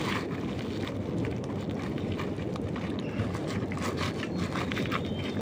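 Hands digging and reaching into a mud crab's burrow in mud and tree roots, making a run of irregular small clicks and scrapes over a steady low background noise.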